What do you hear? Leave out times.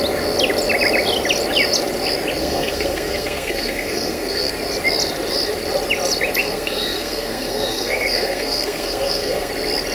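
Crickets chirping in a steady, pulsing chorus with scattered bird chirps. Under them is a low, steady rumble from a distant approaching LDE2100 (060-DA) diesel-electric locomotive.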